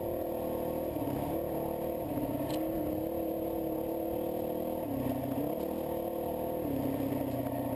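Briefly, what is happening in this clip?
Honda CRF450X dirt bike's single-cylinder four-stroke engine running under way on a trail.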